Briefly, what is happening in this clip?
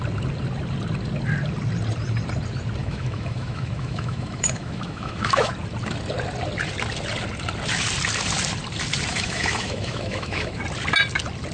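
Water running and trickling over a rusty steel mason's trowel, with a few sharp clicks as the trowel is handled.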